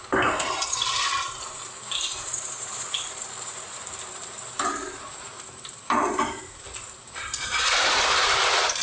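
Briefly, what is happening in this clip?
Muri pakoras (puffed-rice fritters) deep-frying in hot mustard oil: a steady bubbling sizzle. Irregular louder bursts and knocks come and go as a spoon turns the fritters in the pan.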